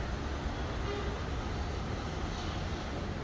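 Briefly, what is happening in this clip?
Busy city road traffic: a steady rumble of many cars and buses on a congested multi-lane road.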